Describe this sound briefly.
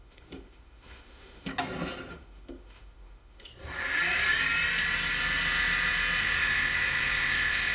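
Knocks and clatter as the dowel is set up in a JET wood lathe.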